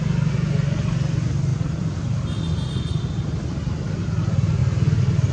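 Steady low rumble of background noise, with a brief faint high-pitched chirp about two seconds in.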